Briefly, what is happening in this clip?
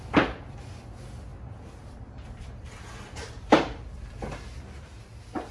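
A pad applicator wiping oil onto wooden wall boards: about seven short, separate strokes.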